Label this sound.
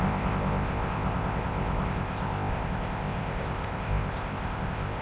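diesel locomotive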